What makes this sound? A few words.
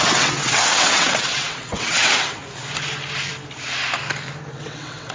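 motor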